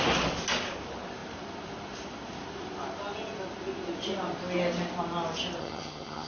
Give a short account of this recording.
barber shop, recorded during EBU sound workshop